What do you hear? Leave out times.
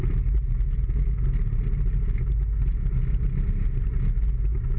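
Motorbike riding slowly through city traffic: its engine runs steadily, with a constant low rumble of the ride on the front-mounted camera's microphone.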